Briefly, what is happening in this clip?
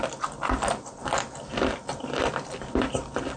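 A person crunching through a thumb-sized piece of pork rib cartilage from spicy braised ribs, picked up close by a clip-on microphone.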